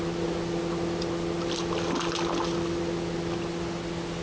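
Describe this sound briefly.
A steady low electric hum from the bass boat.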